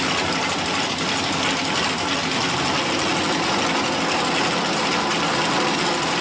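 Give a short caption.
Drag-racing V8 engines at the starting line.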